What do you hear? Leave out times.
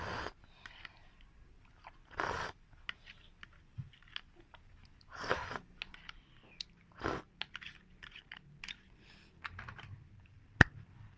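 Close-miked eating sounds: chewing, lip smacks and small mouth clicks, with a string of louder chewing bursts at irregular intervals.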